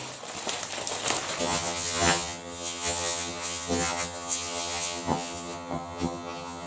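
Crinkling and rustling of LEGO set packaging and paper as the instruction booklet and sticker sheets are handled and laid down, with a few light knocks.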